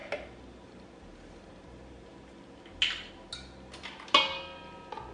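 A metal spoon clinking quickly against a cup, about six taps in under a second, knocking off Greek yogurt. After a quiet stretch come a few clanks of kitchenware being handled; the loudest, about a second before the end, rings on briefly.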